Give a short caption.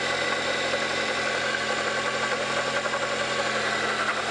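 Toyota 1ZZ-FE 1.8 L four-cylinder engine idling steadily with a fast rattling, knocking noise from the right side of the engine bay. The knock was traced to failing bearings in the belt-driven water pump.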